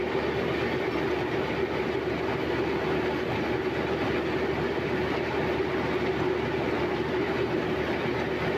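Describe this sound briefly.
Zoomlion tracked combine harvester running under load while harvesting rice: a loud, steady machine noise with a constant hum from the engine and threshing gear.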